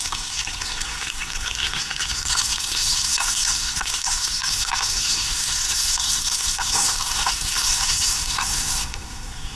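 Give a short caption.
Bacon sizzling as it fries, with scattered sharp clicks.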